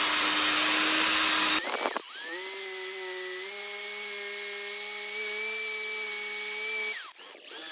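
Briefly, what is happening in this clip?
Wire wheels spinning against rusty metal.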